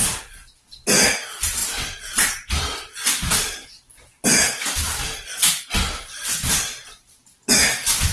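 A man breathing hard in forceful, cough-like exhalations while doing burpees, with dull thuds as his hands and feet land on the exercise mat. The breaths come in repeated bursts with short pauses between them.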